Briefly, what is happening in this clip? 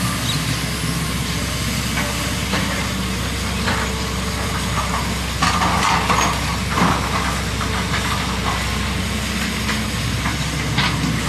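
Diesel engines of two hydraulic excavators, a Hitachi EX200-5 LC and a long-reach Sumitomo SH120-3, running steadily as they dig out a ditch.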